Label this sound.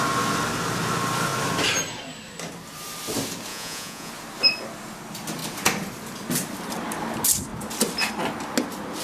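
platform lift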